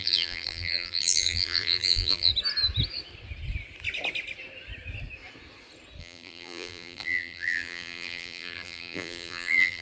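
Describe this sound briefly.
Wild birds calling and chirping over a steady background chorus.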